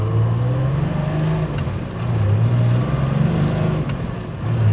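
1995 Dodge Ram's 5.9-litre 12-valve Cummins diesel with a K27 turbo accelerating through the gears, its note climbing and then dropping at two upshifts, about two and four seconds in, with a high turbo whistle rising and falling along with it. It is fueled heavily through the mid-range, enough to smoke far too much.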